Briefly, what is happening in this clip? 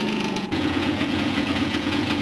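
Mud-racing vehicle engines: one engine's revs drop away.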